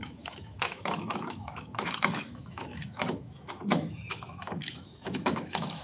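A padlock being hooked through the rusty slide bolt of a painted metal door and snapped shut, with metal clinking on metal: a run of irregular clicks and clanks, several of the sharpest near the end as the lock closes.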